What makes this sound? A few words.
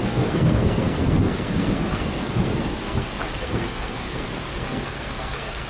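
thunderstorm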